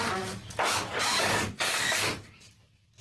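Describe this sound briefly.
Cordless drill-driver running in several short bursts as it drives a bolt through a wooden batten into the van's sheet-metal wall.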